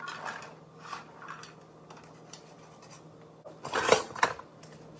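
Kitchen handling noise: a bendy plastic sheet rustling and scraping as food is worked off it. A few louder clattering knocks of kitchenware follow about four seconds in and again near the end.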